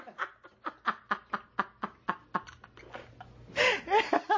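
A man laughing hard in quick breathy bursts, about five a second. It eases off briefly, then breaks out louder again near the end.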